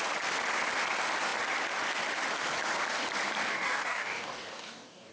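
An audience clapping steadily, then dying away near the end.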